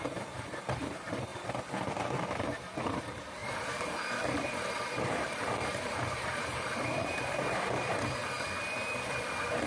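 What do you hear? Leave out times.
Electric hand mixer running, its twin beaters whipping a thick cream mixture in a plastic bowl.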